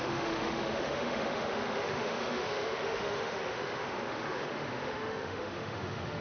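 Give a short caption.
Pack of hobby stock race cars running laps on a dirt oval, their engines rising and falling in pitch as the cars power through the turns and down the straights.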